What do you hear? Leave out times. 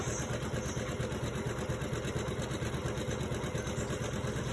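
Computerized embroidery machine stitching steadily, its needle running in a fast, even rhythm.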